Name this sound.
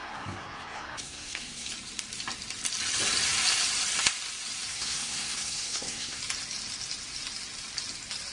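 frying sausage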